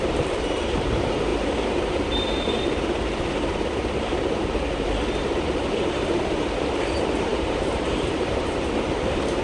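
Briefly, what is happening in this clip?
A steady background noise, a hum with a low rumble beneath it, with no speech.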